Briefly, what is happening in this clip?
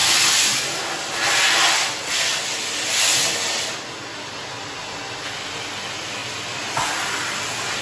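Shark upright vacuum cleaner running, sucking air through its hose attachment with a steady rushing hiss.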